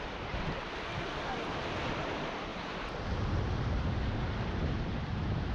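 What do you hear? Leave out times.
Lake Michigan waves washing onto the beach, mixed with wind noise on the microphone.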